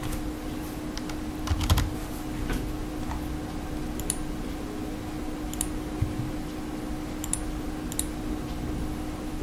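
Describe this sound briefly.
Computer keyboard typing in irregular, scattered keystrokes and clicks as values are entered into a program's form fields, over a steady low hum.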